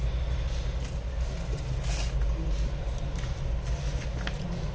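A steady low background rumble, with a few light clicks and a brief rustle from an iPhone X display assembly being handled and set down on a work mat.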